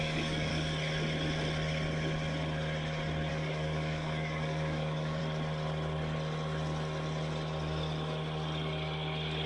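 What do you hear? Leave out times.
Small boat motor running at a steady speed, driving a wooden sailboat with its sail down, with water rushing along the hull.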